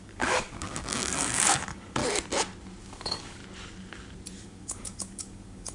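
A zipper on a case pulled open in three strokes, then steel grooming scissors lifted out with a brief high metallic ring and opened and shut several times, sharp clicks about four and a half seconds in.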